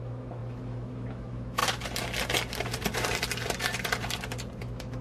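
Plastic snack bags crinkling and rustling in a rapid run of crackles as they are pushed into a vending machine's spiral coils, over a steady low hum.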